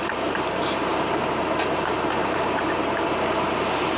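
Car engine running, heard from inside the cabin as a steady low hum, with a few faint clicks.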